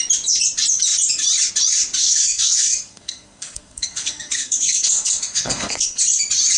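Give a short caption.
New Zealand fantail (pīwakawaka) chattering in rapid, high, squeaky chirps.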